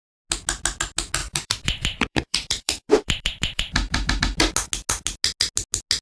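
Hard plastic LEGO Technic bricks clicking into place in quick succession, about six sharp clicks a second, one for each piece added in the stop-motion build.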